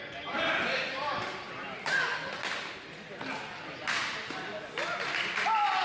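Badminton rackets smacking a shuttlecock, about four sharp strikes spaced roughly a second apart, echoing in a large sports hall. Voices are heard early on, and there is a loud shout right at the end.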